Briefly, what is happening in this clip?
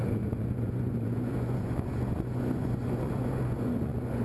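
GWS Slow Stick electric model airplane's motor and propeller running steadily in flight, heard from the on-board camera with wind rushing over the microphone. It is a constant low hum that shifts slightly in pitch now and then.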